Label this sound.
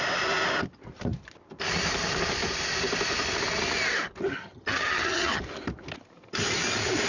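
cordless drill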